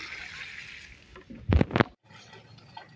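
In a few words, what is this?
pouring water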